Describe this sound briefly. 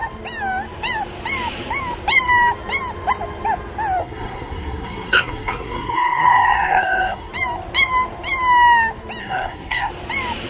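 A puppy crying for its mother: long whines that fall in pitch, mixed with short high yelps.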